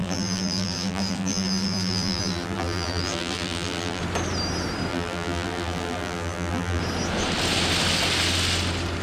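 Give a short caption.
Railway track maintenance machine at work: a steady diesel engine drone.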